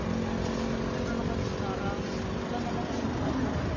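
A vehicle engine idling, a steady low hum, with street traffic noise around it.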